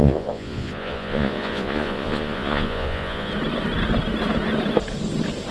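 Electric mountain bike riding along a dirt trail: tyres rolling and the bike rattling, with wind buffeting the microphone and a sharp click near the end.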